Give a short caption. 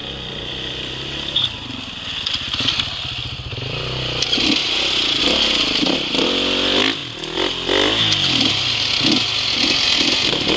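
Enduro motorcycle engine, heard from on the bike, revving up and down again and again as it rides over rough, rocky ground.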